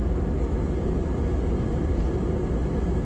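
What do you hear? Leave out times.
Inside the cabin of an Airbus A319-111 during the takeoff roll: its CFM56 engines at takeoff thrust and the runway rumble make a steady, loud, deep rumble.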